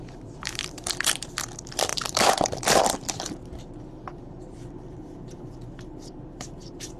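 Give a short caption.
Trading cards and their pack wrappers being handled.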